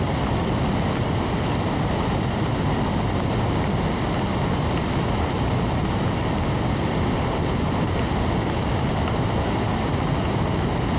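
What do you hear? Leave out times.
Steady, loud rushing of a flood-swollen, muddy river in full spate, turbulent water churning past.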